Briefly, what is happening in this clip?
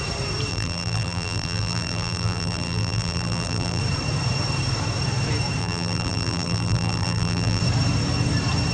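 Steady high-pitched insect drone, one unchanging whine, over a low steady rumble.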